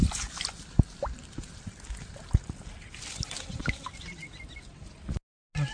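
Small splashes, drips and trickles of water as a hand picks large freshwater snails out of a shallow pool among dry reeds, with a few short sharp clicks.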